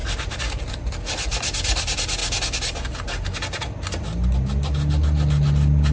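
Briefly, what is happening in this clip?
600-grit sandpaper rubbing over the polystyrene plastic of a model kit in quick short strokes, smoothing dried putty around an inset window frame.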